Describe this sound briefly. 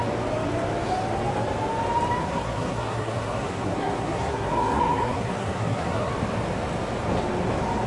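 JR 209 series 3100-subseries EMU's GTO-thyristor VVVF inverter and MT68 traction motors, heard from inside the car as the train accelerates: several whines one after another, each climbing in pitch.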